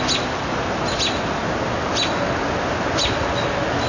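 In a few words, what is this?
bird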